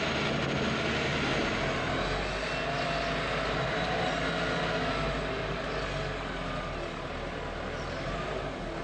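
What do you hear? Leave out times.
Farm loader's engine running steadily under load, heard from inside the cab while it lifts and carries large square alfalfa bales on a bale fork.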